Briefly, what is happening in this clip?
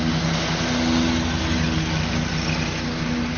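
Engines of ride-on power trowels running steadily as the machines finish wet concrete, their pitch wavering slightly up and down.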